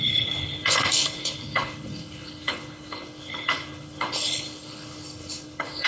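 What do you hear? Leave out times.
A metal fork clinking against a glass bowl while noodles are stirred: scattered light clinks.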